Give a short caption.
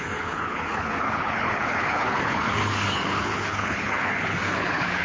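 Steady road traffic noise: vehicle engines running and passing, the sound rising and falling gently as vehicles go by.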